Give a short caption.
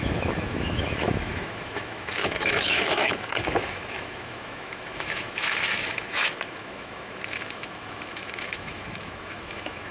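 Irregular rustling and scraping bursts, with a few sharp clicks, as the phone is handled among the banana leaves beside a nest. Quieter outdoor background follows.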